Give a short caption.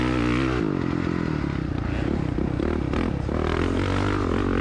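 Motocross dirt bike engine revving hard and backing off again and again as it is ridden.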